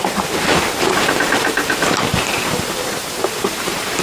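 Screwdriver tightening the small screws on the top covers of a Honda CBR1000F carburettor bank: light metallic clicks and ticks of the tool on the screw heads. A quick run of even ticks comes about a second in, and a sharper click about two seconds in.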